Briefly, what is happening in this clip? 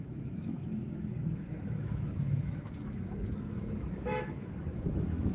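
Steady rumble of passing road traffic.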